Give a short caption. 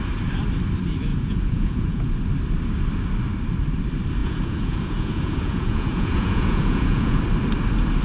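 Ocean surf washing up the beach, with a steady rumble of wind on the microphone.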